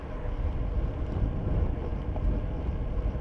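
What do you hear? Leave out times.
Wind buffeting and road rumble picked up by a bicycle-mounted camera on a road bike in motion.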